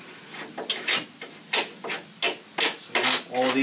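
A string of irregular sharp clicks and knocks as the large rubberized knobs clamping a Dobsonian telescope's truss ring to the mirror box are handled and worked loose.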